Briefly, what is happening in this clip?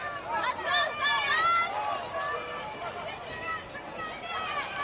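Spectators' voices: chatter and people calling out.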